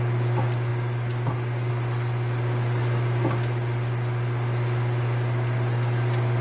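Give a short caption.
Chicken and onions sizzling in a stainless steel pan as they are stirred with a silicone spatula.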